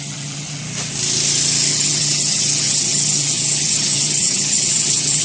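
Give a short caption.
Gas-engine pressure washer running steadily.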